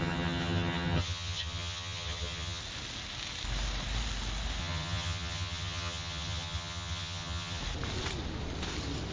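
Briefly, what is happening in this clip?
Pig intestines frying and bubbling in a sauce in a wok over a wood fire, a steady sizzling hiss.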